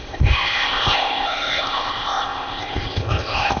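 Indoor volleyball rally: the thud of a serve about half a second in, shoes squeaking on the court, and a sharp hit of the ball near the end.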